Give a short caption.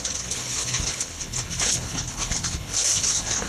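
Clear plastic bag of model-kit parts crinkling in short, scattered bursts as it is handled.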